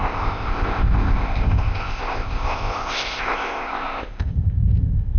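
Exothermic magnesium cutting rod burning with oxygen through a seized steel bulldozer pin: a loud, dense hissing crackle that cuts off suddenly about four seconds in, leaving a low rumble.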